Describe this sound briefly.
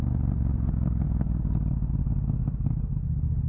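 Yamaha MT-07 parallel-twin engine with an aftermarket Dominator exhaust, heard from the rider's seat while riding.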